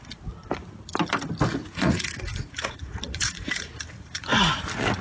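Keys jangling with scattered clicks and knocks as the driver's door of a 2005 Pontiac Grand Prix is unlatched and swung open, the sharpest knock about two seconds in.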